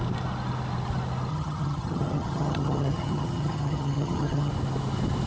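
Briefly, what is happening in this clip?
Light military helicopter, a Gazelle, flying low: its turbine whines at one steady high pitch over a dense rotor and engine rumble.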